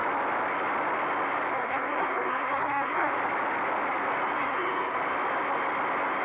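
Quadcopter's electric motors and propellers buzzing steadily, heard from the camera mounted on the aircraft.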